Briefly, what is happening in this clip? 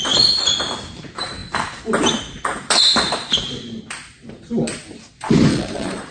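Table tennis rally: the ball clicks sharply off paddles and table in quick runs of strokes, with short pauses between points. Short high squeaks come and go, and voices can be heard in the background.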